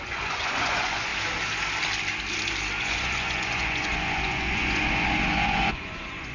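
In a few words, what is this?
water splashing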